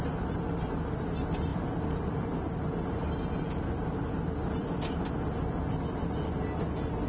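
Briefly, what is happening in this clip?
Steady, loud cabin noise of an airliner in cruise flight, heard from inside the cabin: a constant low rush of engines and airflow that does not change.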